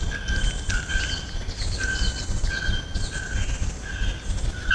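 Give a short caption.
Forest ambience.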